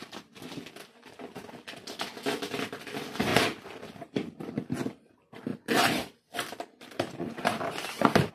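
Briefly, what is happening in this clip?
A taped cardboard shipping box being opened by hand: tape tearing off, cardboard flaps scraping, and packing material crinkling, in irregular bursts.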